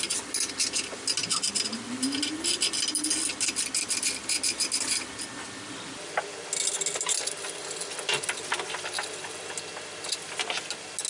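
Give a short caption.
Light metallic clicks and ticks of a wrench working nuts and bolts on a metal mounting bar.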